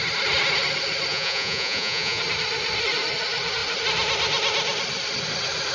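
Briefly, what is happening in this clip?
Brushless motors and propellers of an ARRIS FPV250 racing quadcopter spinning while it sits on the ground, giving a steady whine.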